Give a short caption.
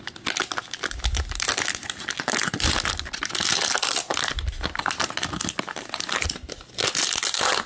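Plastic wrapper of a Topps baseball card pack being torn open and crumpled by hand: an irregular crinkling and tearing crackle made of many sharp ticks.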